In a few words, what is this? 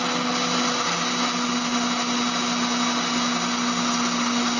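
tool post grinder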